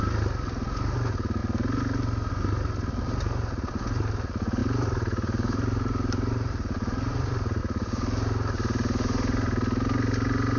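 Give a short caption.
Suzuki DR-Z400's single-cylinder four-stroke engine running under way on a dirt trail, its pitch rising and falling as the throttle is opened and closed.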